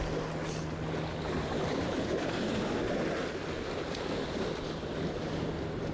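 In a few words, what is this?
ocean waves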